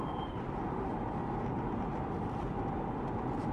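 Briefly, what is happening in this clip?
Steady road and engine noise from a moving car, picked up inside the cabin by a dashcam.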